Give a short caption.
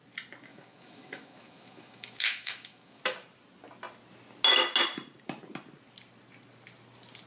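Cooked Dungeness crab shell being broken and picked apart by hand, with scattered sharp cracks, snaps and clicks of shell and a small metal crab pick.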